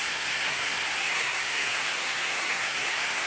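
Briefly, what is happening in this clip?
Rain falling steadily on open water and grass.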